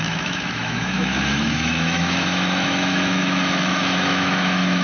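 Kubota combine harvester's diesel engine running under way, its note rising about a second in and then holding steady.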